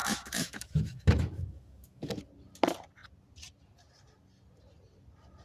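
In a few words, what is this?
spray bottle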